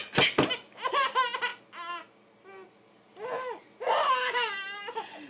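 A baby laughing in a string of bursts, the longest coming about four seconds in.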